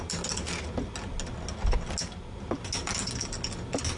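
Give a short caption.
K'nex ball machine running: plastic balls clicking and clattering along plastic tracks and lift pieces, in irregular sharp clicks with short bursts of rattling. A faint steady hum runs underneath.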